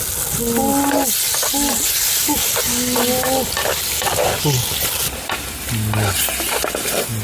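Chicken gizzards sizzling in a clay pot over a wood fire while being stirred with a wooden spatula: scraping knocks of the spatula against the pot and a frying hiss, loudest in the middle. Short squeaky tones repeat through the first half, and a few low tones come near the end.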